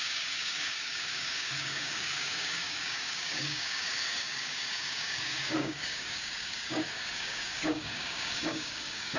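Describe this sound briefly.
An 1897 Baldwin steam locomotive.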